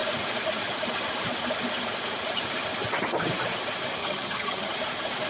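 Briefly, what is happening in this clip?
Steady hissing rush of ore slurry pouring from pipes into filter bags in a settling pit.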